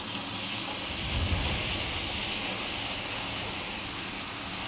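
Sake poured into a hot frying pan of shiitake mushrooms, hissing and sizzling hard as the alcohol boils off. The hiss swells about one and a half seconds in as the pan flares into flame, then holds steady.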